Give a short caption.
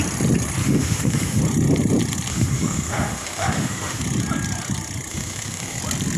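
Wind buffeting the microphone and tyre rumble from a bicycle rolling along a concrete road.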